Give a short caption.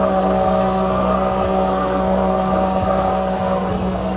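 Heavy truck engine running at steady revs while fording a deep river, over the rush and splash of water.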